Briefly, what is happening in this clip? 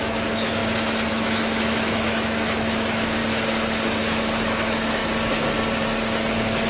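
Hydraulic baler's electric motor and pump running steadily, a constant machine drone.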